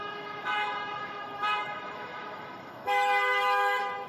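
Car horns honking in street traffic: a horn held on one steady note, two short toots about a second apart, then a louder blast lasting about a second near the end.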